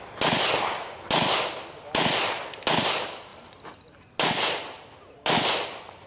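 Eight handgun shots fired in a string, roughly one a second with a longer gap about halfway, each crack followed by a short fading echo.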